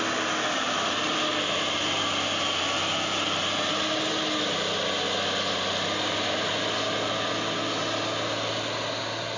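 Mitsubishi Fuso heavy truck's diesel engine running steadily as the loaded dump truck drives past on a dirt road and pulls away, fading near the end as it moves off.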